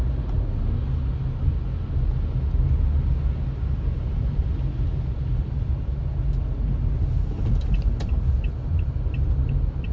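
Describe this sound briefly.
Steady low rumble of a car driving, road and engine noise heard from inside the cabin.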